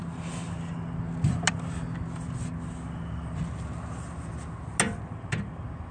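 A faint steady low hum, with two sharp clicks, about one and a half seconds in and about five seconds in.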